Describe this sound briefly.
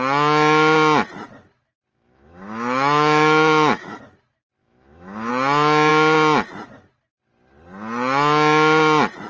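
A cow mooing.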